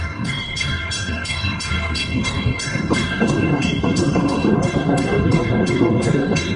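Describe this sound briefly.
Approaching diesel freight locomotive's air horn sounding a chord.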